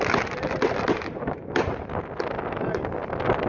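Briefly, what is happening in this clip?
Beware of Dog 49-shot firework cake firing shot after shot.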